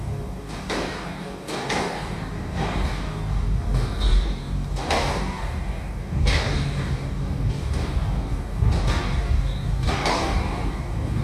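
Squash rally: a string of sharp hits of the ball off racquets and the court walls, roughly one a second, each echoing around the enclosed court, over a steady low rumble.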